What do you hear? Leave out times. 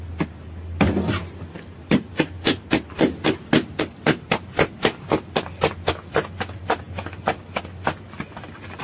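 Soft bread dough slapped back and forth between the palms to stretch it into a thin flatbread for the tandoor.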